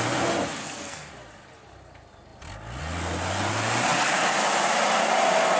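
An off-road 4x4's engine revving up twice as it tries to climb a muddy bank, the second time held longer, with the tyres spinning and throwing mud in a loud rushing noise.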